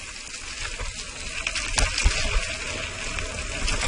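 Mountain bike riding down a dirt and gravel singletrack, heard from a camera on the bike: tyres crunching over loose stones under a wind rumble on the microphone, with a few sharp knocks, the loudest about two seconds in.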